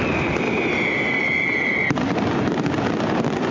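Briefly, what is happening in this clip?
Aerial fireworks display: a dense, steady crackling and popping of shell bursts and crackling stars.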